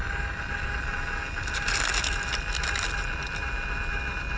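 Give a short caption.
1/24-scale Kyosho Mini-Z 4x4 RC crawler driving, its Furitek brushless motor and gears giving a thin steady whine over a low rumble.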